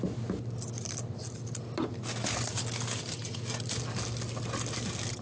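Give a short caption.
Aluminium foil crinkling and rustling as hands press and smooth it over a cardboard template.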